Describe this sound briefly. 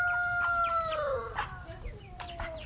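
A string of separate animal calls, among them a rooster crowing.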